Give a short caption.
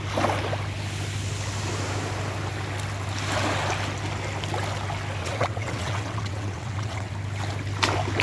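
Calm sea lapping at the shoreline.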